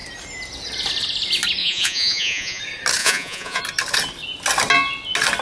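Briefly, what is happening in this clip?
Lump charcoal being stirred and turned with metal tongs in a cast-iron skillet: pieces clinking and knocking against each other.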